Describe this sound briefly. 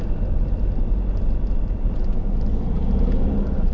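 Camper van driving: steady engine and road rumble.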